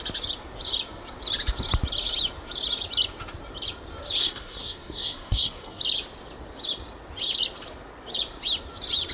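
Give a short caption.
Wild birds singing in woodland.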